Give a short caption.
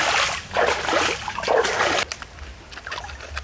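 Hands splashing and swishing in shallow stream water while rinsing greens and prawns, in irregular bursts over the steady trickle of the stream.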